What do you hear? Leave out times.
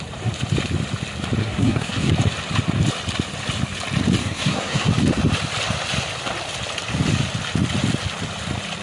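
Muddy water sloshing and splashing in a flooded rice paddy as a bull drags a wooden plank through it and the farmer wades behind.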